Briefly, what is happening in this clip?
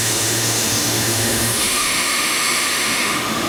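A Tormach PCNC 770 mill cutting aluminium with an end mill: steady spindle and cutting whine under the constant hiss of a spray nozzle aimed at the cut. The whine's pitch changes abruptly several times.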